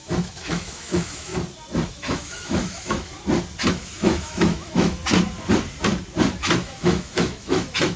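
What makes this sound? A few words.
steam locomotive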